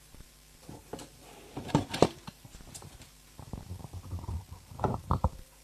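Irregular knocks, thumps and rustling handling noises, the loudest a pair of sharp knocks about one and a half seconds in, then a busier run of low thuds and rustles near the end.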